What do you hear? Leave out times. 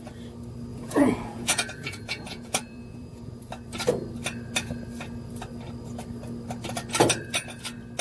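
Hand ratchet clicking and metal tools clinking as exhaust bolts are worked loose under a car, in bursts with pauses between, with a few short squeals that drop quickly in pitch.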